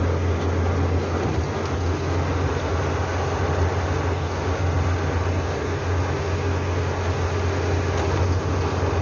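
Hillman Super Minx cruising at road speed, heard from inside the cabin: a steady low engine drone under an even rush of tyre and wind noise.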